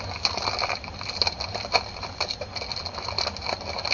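Plastic poly mailer bag crinkling and rustling as hands work at opening it: an irregular run of sharp crackles.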